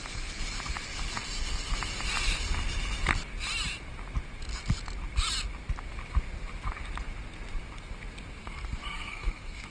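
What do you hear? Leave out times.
Water sloshing against a plastic sit-on-top kayak's hull as it drifts, with scattered small knocks and rustles from handling the fly rod and line.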